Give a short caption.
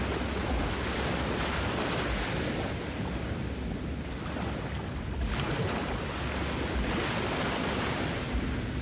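Ocean surf: waves breaking and washing back.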